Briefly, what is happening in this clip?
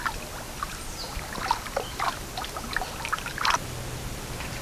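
Rubber boots wading through shallow creek water, with scattered splashes and sloshes.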